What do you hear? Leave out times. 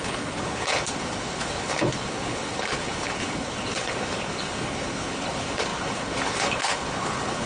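A Vaseline-lubricated 3x3 Rubik's Cube being turned by hand: irregular plastic clicks as the layers are turned, about a dozen.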